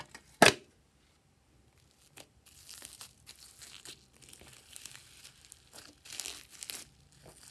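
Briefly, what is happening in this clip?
Hands kneading, stretching and folding glossy and fluffy slime mixed with foam beads and glitter: sticky crackling and tearing sounds with scattered sharp pops and clicks.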